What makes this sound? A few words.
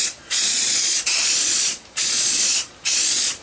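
spray can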